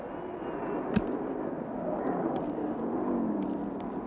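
Street traffic noise with a motor scooter's engine running as it passes, its pitch sinking slowly. There is one sharp click about a second in.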